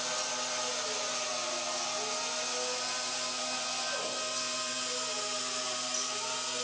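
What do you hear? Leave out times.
Pneumatic random orbital sander running continuously under load in a life-test rig: a steady mechanical whine over a broad hiss, with fainter tones that slowly waver up and down.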